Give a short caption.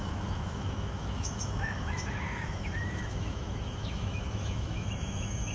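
Outdoor bird and insect ambience.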